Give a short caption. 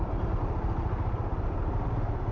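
Royal Enfield Himalayan's single-cylinder engine running at low speed among idling trucks in a traffic jam: a steady, loud low rumble of engine and traffic.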